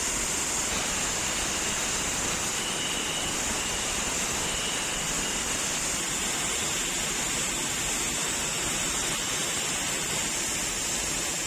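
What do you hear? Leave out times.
Belt grinder running, with the steel blade of a forged sculpture adze held against the abrasive belt for sharpening, throwing sparks: a steady, loud grinding hiss with a thin high tone that comes and goes.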